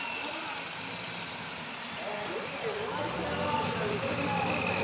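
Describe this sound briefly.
Alcohol-fueled New Holland super stock pulling tractor's engine running steadily at the line.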